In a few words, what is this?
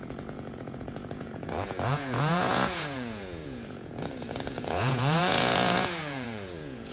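chainsaw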